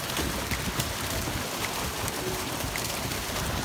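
Steady patter and splashing of water, with many small scattered ticks and drips.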